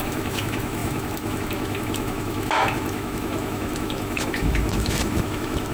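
Marinated fish pieces shallow-frying in hot oil: a faint, steady sizzle dotted with small pops and crackles, with one sharper pop about two seconds in.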